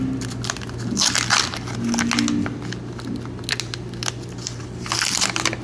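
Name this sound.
wax paper wrapper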